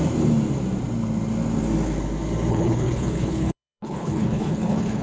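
Truck engine running steadily while driving, heard from inside the cab as a low drone with a deep rumble. The sound cuts out completely for a moment about three and a half seconds in.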